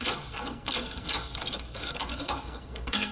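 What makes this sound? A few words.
ratchet wrench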